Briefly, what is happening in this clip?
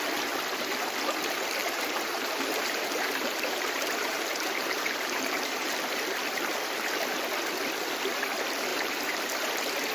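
A brook running steadily: an even, unbroken rush and babble of flowing water.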